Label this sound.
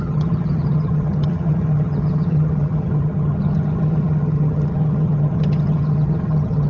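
crow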